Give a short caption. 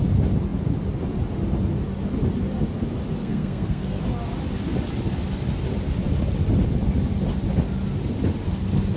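Heavy rain rushing steadily over a continuous deep rumble from a slowly moving train.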